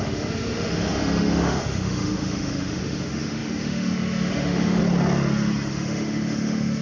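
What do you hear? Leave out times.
Motor vehicle engines running nearby.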